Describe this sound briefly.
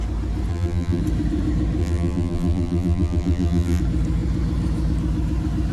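1987 Chevrolet El Camino SS's 305 HO small-block V8 idling steadily, its exhaust pulses rumbling out of the side-skirt exhaust.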